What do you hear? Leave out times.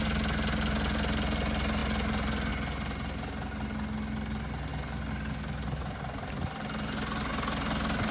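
Mitsubishi Canter's 4D35 four-cylinder diesel engine idling steadily.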